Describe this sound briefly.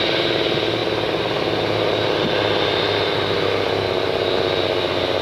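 Boeing 747-8F's four GEnx turbofan engines at low thrust as the freighter taxis: a steady jet whine with a high, thin whistle over lower tones that slowly waver up and down.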